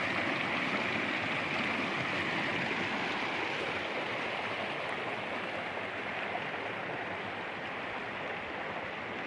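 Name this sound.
stream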